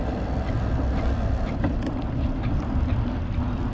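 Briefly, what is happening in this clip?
Wind rumbling on a handlebar-mounted GoPro's microphone, together with tyre noise from a vintage road bicycle being ridden along a paved trail.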